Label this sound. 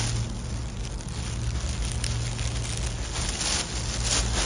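plastic bag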